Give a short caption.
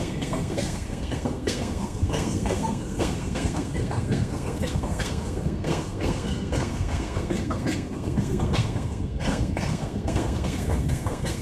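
Kansas City Southern de México freight train's gondola cars rolling past.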